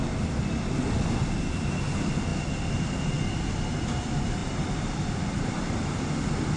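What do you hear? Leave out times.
Korail Line 3 subway train heard from inside the car while running through the tunnel: the rumble of wheels on the rails grows steadily louder as it picks up speed.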